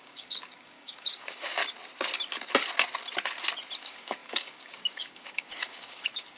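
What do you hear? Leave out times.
Young partridge and golden Sebright chicks peeping over and over in high short chirps, with wing flapping and scuffling in wood shavings.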